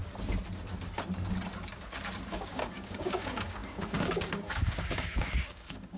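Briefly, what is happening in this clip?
Domestic pigeons cooing in a low, steady murmur.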